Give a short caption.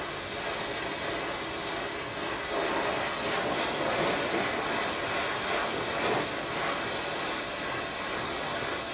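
Gas torch flame hissing steadily against a steel crank web, with a few brief swells in its sound. The web is being heated to expand its bore for a shrink fit.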